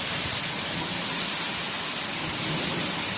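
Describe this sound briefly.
Heavy rain pouring down hard and steadily, a dense even hiss of rain on roofs and surfaces.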